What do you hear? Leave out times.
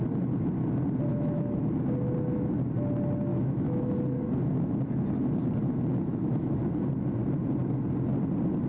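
Steady loud cabin noise of a Boeing 737-800 in flight.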